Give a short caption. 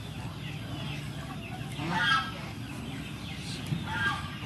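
Chickens clucking in the background, a handful of short separate calls, over a steady low hum.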